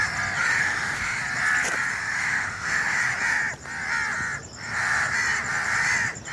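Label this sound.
birds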